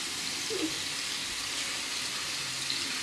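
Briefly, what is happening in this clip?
Tap water running steadily into a bathroom sink, a constant hiss.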